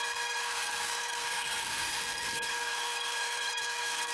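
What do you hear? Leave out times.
Wood lathe running with a steady whine while something rubs against the spinning black walnut.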